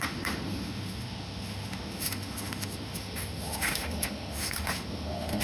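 Plastic Kinder Joy egg shells clicking and knocking against each other and the glass bowl as they are handled. There are sharp clicks at the start, a few more around four to five seconds in, and a quick cluster near the end.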